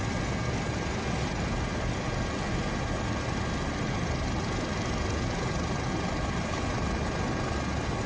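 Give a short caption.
Steady aircraft engine drone heard from inside the aircraft carrying the camera, an even rushing noise with several constant whining tones that hold unchanged throughout.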